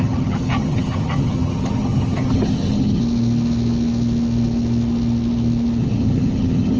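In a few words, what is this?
dog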